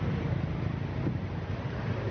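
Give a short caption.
Street traffic.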